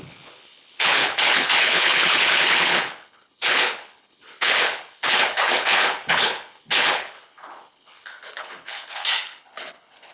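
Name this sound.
stapler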